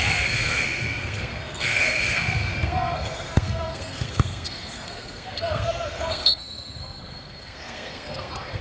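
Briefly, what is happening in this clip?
Basketball game in a large gym: a ball bouncing on the hardwood court as players dribble, with sneakers squeaking and players' and spectators' voices calling out across the hall.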